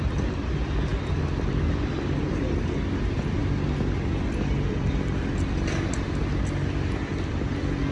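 Street traffic: a steady low rumble of passing vehicle engines.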